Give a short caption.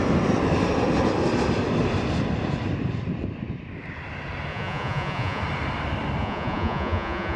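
Jet airliner engines running.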